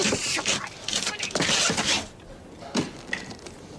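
A man groaning and gasping in pain for about two seconds, then quiet with a single sharp click about three seconds in.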